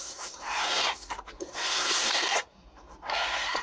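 Hands moving and rubbing a padded fabric laptop case and its strap on a desk: fabric rubbing and shuffling in four or so short stretches.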